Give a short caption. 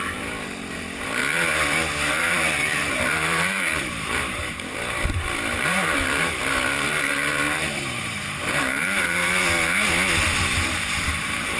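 Motocross bike engine revving up and dropping back again and again as the rider accelerates, shifts and backs off through the turns, with wind rushing over the helmet-mounted camera.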